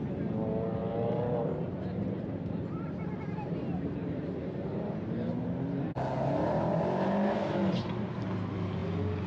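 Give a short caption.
A car engine revving hard and backing off again and again as a car is driven through a cone-marked autocross course.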